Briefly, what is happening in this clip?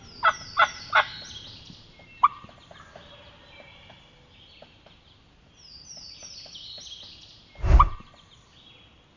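Wild turkey calling.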